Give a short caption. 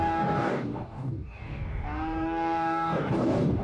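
Cow mooing: several long, drawn-out moos one after another, with short breathy pauses between them.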